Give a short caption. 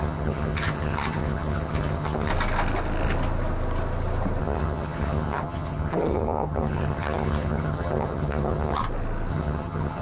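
Boat's outboard motor running steadily, with scattered sharp knocks and clatters on board.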